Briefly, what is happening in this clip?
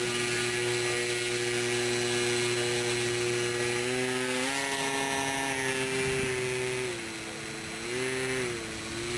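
Small RC plane's motor and propeller running in a prop hang, a steady whine that starts at once and rises and falls as the throttle is worked.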